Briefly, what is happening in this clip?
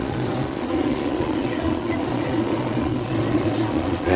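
A steady low hum under street-side clatter.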